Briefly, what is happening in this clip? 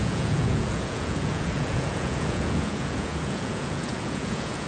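Steady rain with low rolling thunder.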